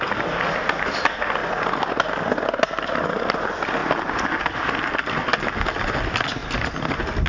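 Skateboard wheels rolling over tile and broken-stone paving: a steady, loud rattling rumble broken by many sharp clicks.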